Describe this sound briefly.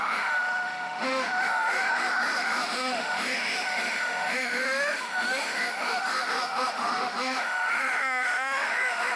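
Hobao Hyper ST 1/8-scale truggy's MacStar .28 nitro engine, tuned to run slightly rich.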